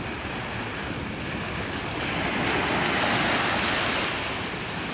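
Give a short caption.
Ocean surf on a sandy beach: waves breaking and washing up the shore.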